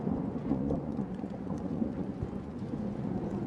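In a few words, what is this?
thunder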